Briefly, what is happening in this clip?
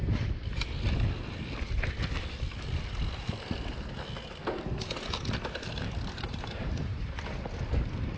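Mountain bike ridden fast on dirt singletrack, heard from a helmet camera: steady wind buffeting the microphone, with frequent rattles and knocks as the bike runs over roots and bumps.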